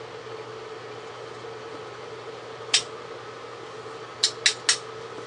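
Sharp small clicks of a tiny screwdriver and small screws being handled on a workbench: one click about two and a half seconds in, then three quick clicks about a quarter second apart near the end, over a steady background hum.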